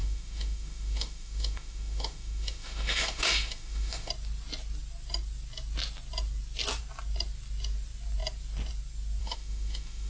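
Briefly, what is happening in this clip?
A clock ticking steadily in a quiet room, evenly paced throughout.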